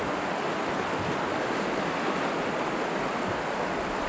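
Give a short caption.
Steady rush of river water running over a shallow riffle, with some wind on the microphone.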